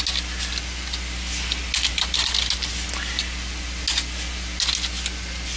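Typing on a computer keyboard: quick clusters of keystroke clicks with pauses of a second or so between them, and single taps near the end.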